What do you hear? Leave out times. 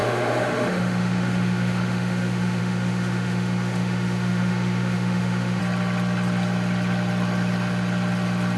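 Aquarium sump running.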